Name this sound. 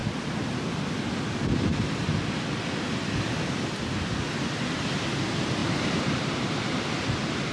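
wind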